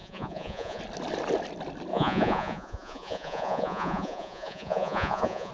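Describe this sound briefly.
Breaking surf and whitewater rushing and splashing right against a GoPro held in a surfer's mouth, so the water sound is close and surging.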